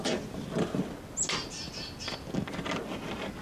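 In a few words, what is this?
stepladder, birds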